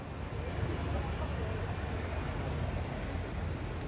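Street ambience of a busy road: a steady low rumble of passing traffic, with faint voices in the mix.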